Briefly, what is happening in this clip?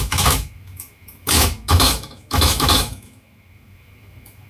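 1967 Facit 1620 manual typewriter being typed on. Its typebars strike in quick runs of clicks, word by word, with short pauses between the runs.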